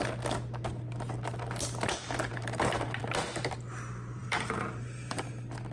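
Thin clear plastic blister packaging being pried open and handled: irregular sharp clicks and snaps with crinkling of the plastic, the loudest snaps about one and a half and two and a half seconds in.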